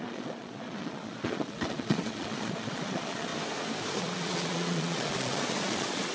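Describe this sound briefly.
Sea Ray 225 Weekender's 5.0 L MerCruiser V8 with Bravo III sterndrive running at speed as the boat approaches and passes close by: a steady engine drone under the hiss of hull spray and wake, both growing louder.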